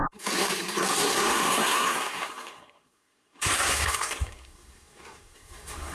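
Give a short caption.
A large Lego build crashing off a table onto the floor, its plastic bricks smashing and clattering apart in two loud stretches with a short silent gap between them.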